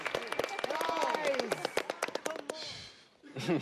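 Clapping from contestants and studio audience, with several voices calling out and laughing over it; the clapping dies away about three seconds in, and a voice laughs near the end.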